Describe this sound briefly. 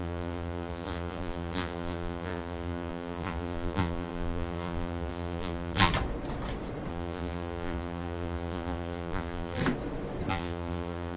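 Sparse small clicks and taps of a hex driver and plastic parts being handled on an RC truck's chassis, over a faint steady hum.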